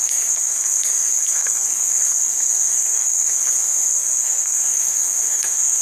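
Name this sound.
insects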